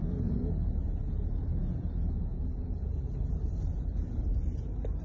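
Steady low rumble of vehicle and road noise, heard from a car on the road.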